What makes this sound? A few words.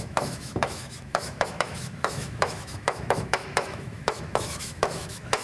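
chalk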